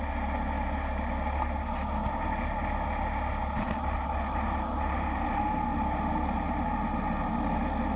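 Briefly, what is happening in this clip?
Amphibious bus engine running steadily under load as the bus motors through the water.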